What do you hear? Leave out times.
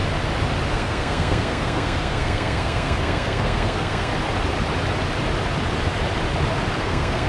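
The Braid Burn, a shallow rocky stream, rushing and splashing over stones and a small weir: a steady rushing noise.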